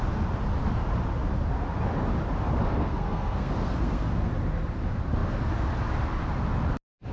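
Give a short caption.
Strong wind buffeting the microphone, a loud, steady, low rush.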